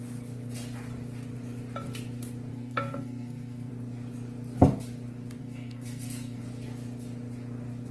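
Light clinks of a spatula and a glass mixing bowl against a metal bundt pan, with one sharp knock about four and a half seconds in. A steady low electrical hum runs underneath.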